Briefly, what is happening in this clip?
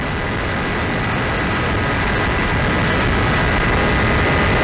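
Onboard audio from a small foam RC plane in flight: its electric motor and propeller whine steadily under a rush of wind over the airframe.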